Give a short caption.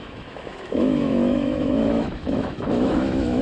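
Beta 200 RR two-stroke enduro motorcycle engine, heard from the rider's seat, revving in repeated short bursts of throttle and dropping back between them, with sharp knocks scattered through.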